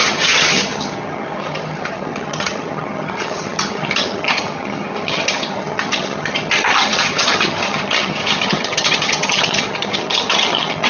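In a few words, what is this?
plastic bag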